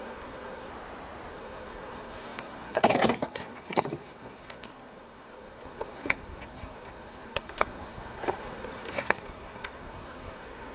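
Dry leaves and twigs rustling and crackling close to the microphone as brush is pushed aside, over a steady outdoor hiss. A loud cluster of crackles comes about two and a half seconds in, then scattered single sharp clicks.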